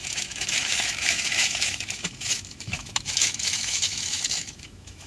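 Clear plastic packaging bag crinkling and rustling as it is handled and pulled open to unpack a magnetic-mount antenna, with a couple of small knocks, stopping about four and a half seconds in.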